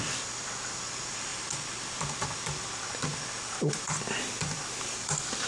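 Typing on a Lenovo Yoga 510 laptop's keyboard: scattered, irregular key clicks, with a few louder keystrokes in the second half.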